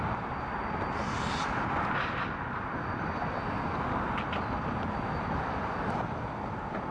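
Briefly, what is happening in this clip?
Steady, loud outdoor vehicle rumble with no distinct events standing out.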